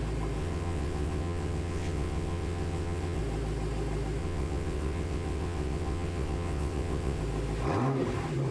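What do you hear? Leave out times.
2015 BMW M5's twin-turbo V8 idling steadily through a custom exhaust.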